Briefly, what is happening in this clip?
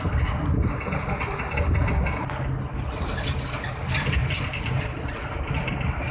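Road noise of a vehicle driving at speed on a highway: a steady rush of tyres and wind over a low rumble, with a few light knocks.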